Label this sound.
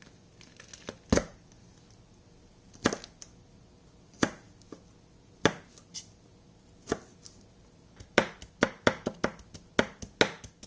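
chopping and frying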